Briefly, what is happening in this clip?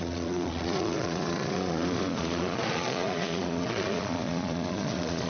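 A pack of dirt late model race cars driving by, their V8 engines revving up and easing off, several engines sounding at once.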